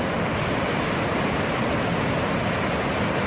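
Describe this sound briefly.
Waterfall plunging over rock ledges into a pool: a steady, unbroken rush of falling water.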